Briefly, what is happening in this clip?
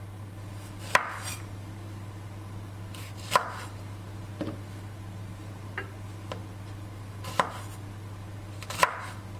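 A knife slicing kumquats on a wooden cutting board.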